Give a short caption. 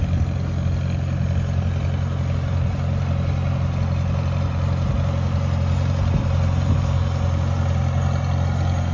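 1957 Farmall 350 tractor's four-cylinder engine running steadily under way.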